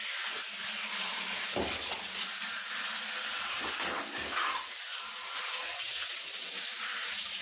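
Water spraying steadily from a handheld shower-brush head onto a cat's wet fur in a bathtub, a continuous hiss. A few short sharp knocks stand out about one and a half and four seconds in.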